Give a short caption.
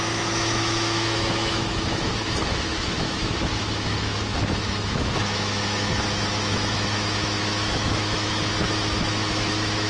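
Race pickup truck's Vauxhall XE 2.0 four-cylinder engine heard from inside the cabin, pulling hard, its pitch climbing through long stretches of acceleration.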